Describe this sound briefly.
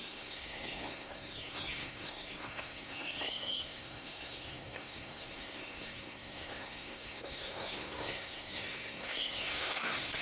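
Steady high-pitched chirring of insects.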